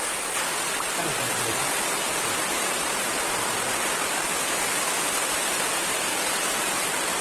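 Steady even hiss with no pitch to it, with one faint click about half a second in.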